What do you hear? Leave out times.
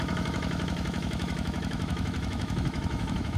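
Single-cylinder diesel engines of two-wheel walking tractors chugging steadily under load as they pull trailers of rice sacks through mud and over dirt tracks.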